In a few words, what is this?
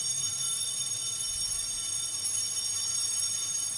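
bell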